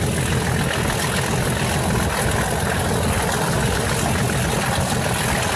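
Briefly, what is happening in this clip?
Diesel locomotive engine sound running steadily, as for a Class 37.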